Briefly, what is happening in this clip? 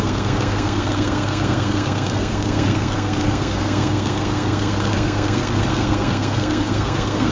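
Suzuki Jimny driving at a steady pace, its engine hum and road noise heard from on board.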